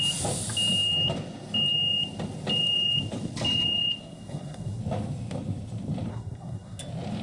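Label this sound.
level crossing bell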